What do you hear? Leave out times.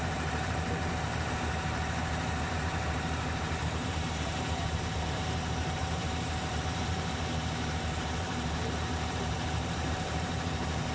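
Boat engine running steadily, heard from on board: a constant low drone.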